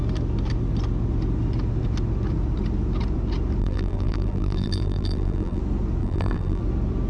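Steady low machinery rumble with a hum, overlaid by light clicks and clinks as a cap fitting on an enclosed lifeboat's canopy is handled and worked open, with a sharper clink near the end.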